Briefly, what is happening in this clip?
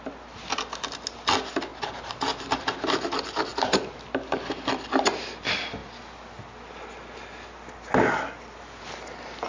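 Hand chisel paring wood, a quick run of short scraping strokes as it cleans the bottoms of notches across a clamped row of wooden muntins.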